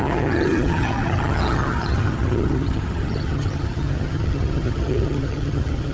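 Feral pigeons cooing softly a few times over a steady low rumble.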